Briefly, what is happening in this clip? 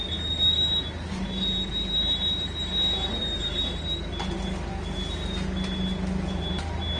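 Komatsu forklift running, a low hum from its power unit under repeated short, high warning beeps.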